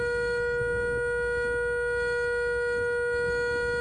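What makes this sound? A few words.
siren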